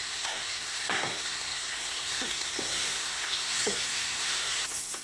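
Chopped vegetables sizzling on high heat in a stainless steel frying pan while a slotted spatula stirs and tosses them, with a few light knocks of the spatula against the pan. A brief louder burst of hiss near the end.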